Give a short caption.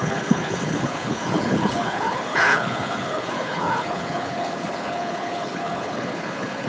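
Busy city street traffic running steadily.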